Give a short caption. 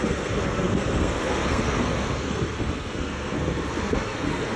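Small sea waves breaking and washing up a sand-and-pebble shore in a steady surf, with wind buffeting the microphone as a fluttering low rumble.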